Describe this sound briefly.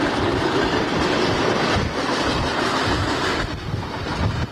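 Container freight train hauled by NSWR 86 class electric locomotives passing close: wheels clattering over the rail joints and the steady running noise of the wagons.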